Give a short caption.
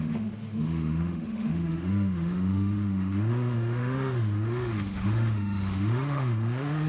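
Daihatsu Gran Max pickup's engine labouring up a slippery mud slope, its revs rising and falling again and again as the driver works the throttle for grip.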